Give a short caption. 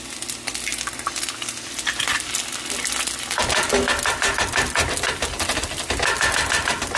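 An egg frying in oil in a skillet beside fried rice.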